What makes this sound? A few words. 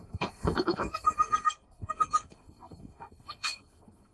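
goat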